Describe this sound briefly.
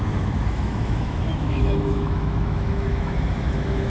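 Street traffic on a busy city boulevard: a continuous rumble of passing cars with louder swells, and indistinct voices.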